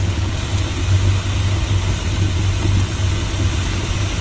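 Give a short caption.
Wood fire burning in a small metal stove: a steady low rumble of the draft.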